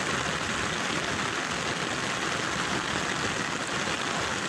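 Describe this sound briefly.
Heavy rain pouring down onto a flooded lane: a steady, dense hiss that holds even throughout.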